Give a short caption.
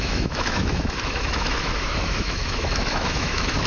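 Mountain bike ridden fast downhill: wind rushing over the camera microphone with tyre noise from the trail. It runs loud and unbroken, swelling and dipping in level all the way.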